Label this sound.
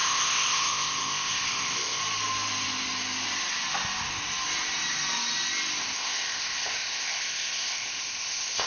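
power tool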